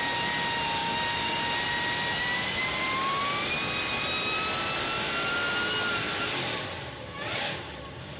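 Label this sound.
engine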